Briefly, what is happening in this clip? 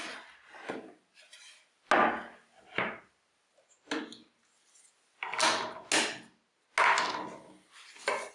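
Wooden boards handled on a workbench, a string of knocks and scrapes as they are picked up, set down and slid.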